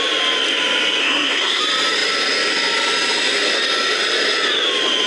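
Ultenic U11 Pro cordless stick vacuum running with a steady high whine. About one and a half seconds in, its motor pitch rises and holds for about three seconds, then drops back near the end: the automatic mode stepping up suction power.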